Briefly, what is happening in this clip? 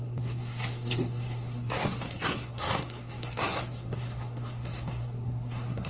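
Crib parts and packaging being handled: scattered rustles, crinkles and light clicks of cardboard, plastic and a blister pack of metal bolts, over a steady low hum.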